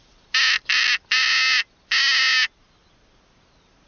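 Four loud, harsh crow caws in quick succession, the first two short and the last two longer.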